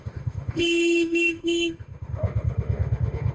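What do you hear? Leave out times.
Royal Enfield single-cylinder motorcycle engine running at low speed on a rough rocky trail.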